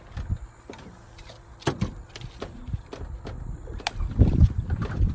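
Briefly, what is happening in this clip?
Scattered knocks and clatter against an aluminium dinghy as a crayfish trap is hauled in on its rope and swung back over the side.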